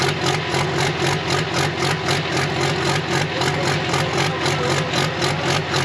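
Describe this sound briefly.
Pro Stock pulling tractor's diesel engine idling with a lumpy, evenly pulsing beat.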